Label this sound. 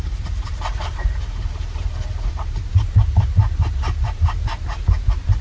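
colouring on paper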